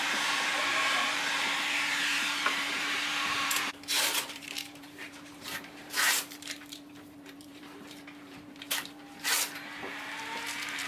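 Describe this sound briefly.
Handheld heat gun blowing hot air with a steady hiss, used to warm a printed adhesive film onto a curved panel.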